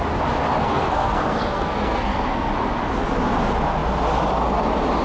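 Road traffic passing on the street, a steady rumble and tyre noise that swells to its loudest about four to five seconds in.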